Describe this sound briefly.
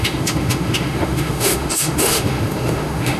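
Someone eating at a table: irregular chewing and small clicks of utensils.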